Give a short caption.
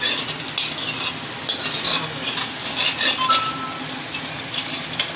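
Curry gravy sizzling in an aluminium kadhai while a spoon stirs it, the water just added to the masala.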